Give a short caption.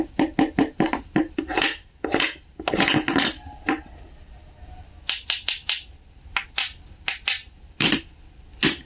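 Wooden toy fruit pieces being handled: a series of sharp wooden clicks and taps as the halves knock together, with a few short rasping scrapes in between.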